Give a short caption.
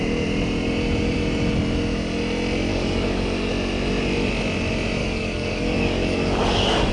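Honda CRF250 Rally motorcycle engine running under way on a sandy track.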